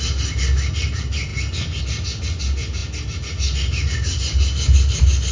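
Wicked Edge guided sharpener's stones rasping along the edge of a Benchmade Mini Reflex II knife blade, in quick, even strokes.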